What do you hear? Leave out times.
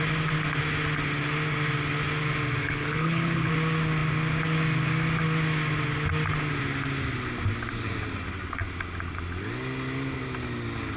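Snowmobile engine running at a steady cruising pitch.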